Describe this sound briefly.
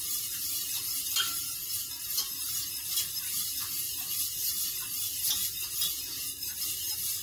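Wire whisk scraping and rattling rapidly against the inside of a stainless steel pot as béchamel sauce is whisked.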